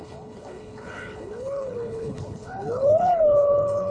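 Narrow-gauge steam locomotive's whistle blowing twice: a short blast that bends up and falls away, then a louder, longer one that slides up in pitch, settles and holds.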